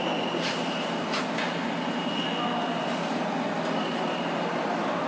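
Fried instant noodle production line running: a steady mechanical noise with a high, thin whine that comes and goes, and a few sharp metal clacks, two of them close together about a second in.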